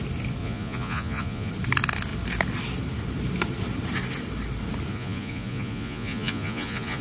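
Small pink-handled craft scissors snipping around a heart shape in folded paper: a string of quiet, irregular short snips, in bunches about one and a half seconds in and again near the end.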